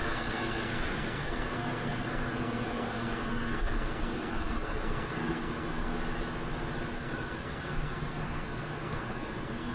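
Steady engine drone: a 1984 Chevy K10's small-block V8 idling as it warms up, together with a portable generator running.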